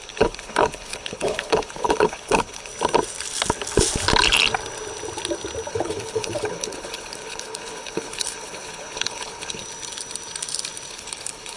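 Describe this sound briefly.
Underwater sound picked up by a waterproof camera during a snorkel dive.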